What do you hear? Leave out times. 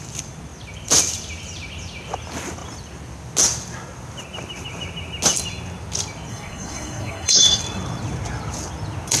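An 18-inch Ozark Trail machete chopping through saplings and brush.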